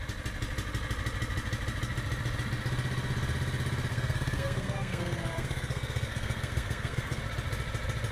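Small single-cylinder gas engine on a Central Machinery vibratory plate compactor, freshly pull-started with the choke on and running steadily at idle.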